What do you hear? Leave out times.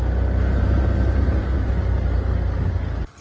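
Motorbike engine running with a steady low rumble as it rides.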